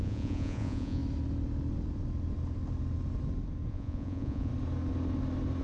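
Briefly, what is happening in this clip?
BMW R1150GS's air-cooled boxer twin running under way.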